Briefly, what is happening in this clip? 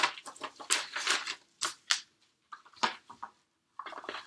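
Paper and cardboard record packaging being handled: irregular rustling, sliding and scraping with light clicks as a vinyl LP's sleeves and inserts are taken out.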